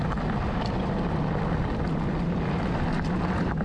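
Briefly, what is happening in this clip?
Steady wind rush buffeting an action-camera microphone as a mountain bike runs downhill, with a few faint clicks from the bike.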